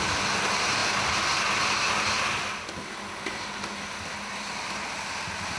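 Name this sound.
model train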